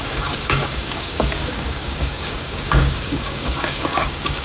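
Wooden spatula stirring sliced shallots and petai beans frying in oil in a pan: a steady sizzle with a few scrapes and knocks of the spatula against the pan, the loudest about three seconds in.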